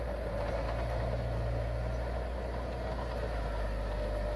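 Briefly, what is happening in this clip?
Diesel engine of heavy earthmoving machinery running with a steady low drone.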